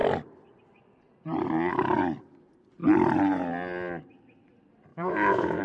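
A run of drawn-out, pitched, camel-like calls, presented as the voice of Camelops, the extinct Ice Age camel. Each call lasts about a second with short pauses between. One call ends just after the start and four more begin, the last cut off at the end.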